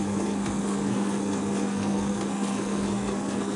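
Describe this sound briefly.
FR900 continuous band sealer running with its conveyor motor and cooling fan switched on, giving a steady hum over a constant whirring noise.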